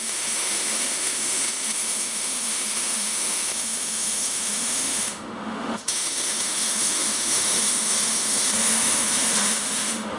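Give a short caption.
MIG welding arc on sheet steel, crackling and hissing steadily as a seam is laid.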